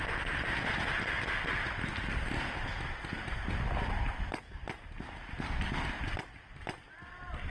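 Paintball marker firing four sharp shots in two pairs, about four seconds in and again a second and a half later. Before them there is a stretch of fainter rapid pops and hiss.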